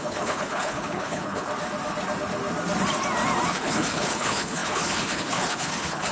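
Small children's roller-coaster train rolling along its steel track, a steady rumbling clatter that grows loudest about halfway through as the cars pass close by.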